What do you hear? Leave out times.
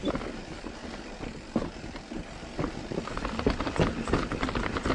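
Mountain bike riding over a rough, leaf-strewn trail: a steady clatter of tyres on the ground and the bike rattling over bumps, with wind buffeting the microphone.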